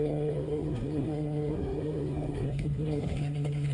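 Subaru rally car engine heard from inside the cabin, held at steady revs at speed on a gravel stage, with a brief break in the note about three seconds in and a slight dip near the end. Tyre and gravel noise runs underneath.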